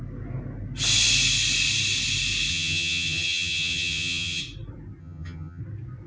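A person making one long, steady hiss through the mouth, starting about half a second in and stopping sharply nearly four seconds later, given as the 'magic' cue for a trick.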